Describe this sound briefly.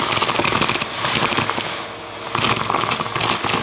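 Vacuum cleaner hose sucking up a pile of cereal pieces, beads and other small debris off a rug.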